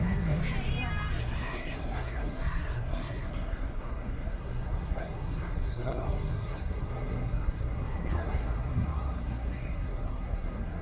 Jinzhou St., Taipei City - walking in the Street
walking in the Street, Various shops voices, Traffic Sound
Please turn up the volume a little. Binaural recordings, Sony PCM D100+ Soundman OKM II
15 April 2014, 21:33